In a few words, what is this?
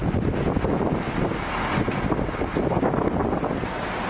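wind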